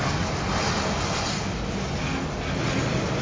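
A long cut of autorack freight cars being shoved back slowly past the tracks, giving a steady rolling noise of wheels on rail.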